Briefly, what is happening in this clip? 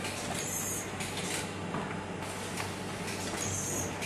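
HM-ZD240 automatic rigid box making machine running: a steady mechanical din with a low hum and a continual clatter of clicks and knocks from its feeding, gluing, conveyor and box-forming units.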